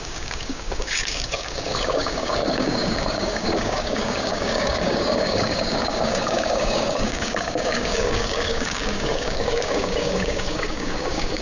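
Diesel pouring from a plastic jerry can through its spout into a Ford Ranger Raptor's fuel filler, a steady liquid pour that starts about one and a half seconds in after a few clicks of the can being handled.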